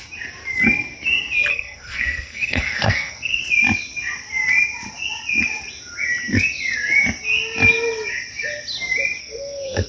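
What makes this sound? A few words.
pig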